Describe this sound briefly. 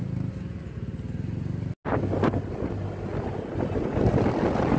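Motorcycle engine running while riding, with wind rushing over the microphone.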